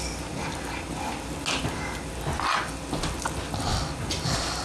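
A plastic spatula stirring shredded chicken in a plastic bowl, with a sharp tap about one and a half seconds in, a duller knock about a second later and a small tick after that.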